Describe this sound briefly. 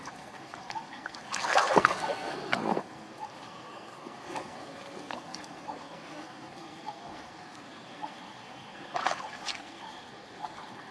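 Pond water splashing and lapping as macaques swim and clamber in it.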